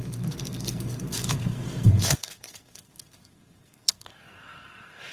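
Baseball cards and their pack being handled: faint scratchy rustles and a few sharp clicks. These play over a low electrical hum that cuts off suddenly a little before two and a half seconds in.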